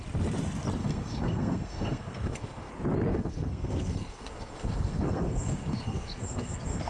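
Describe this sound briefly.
Outdoor waterside ambience: wind buffeting the microphone in uneven gusts.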